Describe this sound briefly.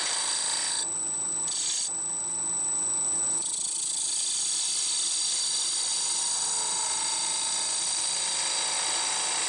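Wood lathe running with a steady high whine while a turning tool cuts the spinning top body, giving several passes of hissing, scraping noise broken by short pauses.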